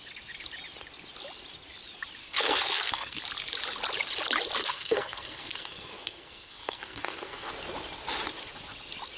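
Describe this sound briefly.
A small hooked pike thrashing at the water's surface, splashing in irregular bursts.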